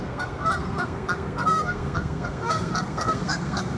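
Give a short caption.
Geese honking.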